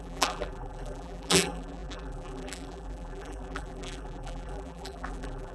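Clothes on hangers being handled: a few light clicks and rustles, the loudest about one and a half seconds in, over a steady low hum.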